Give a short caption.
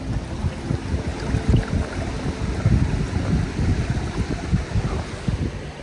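Shallow water lapping and rippling over gravel close to the microphone, with irregular low splashes and knocks.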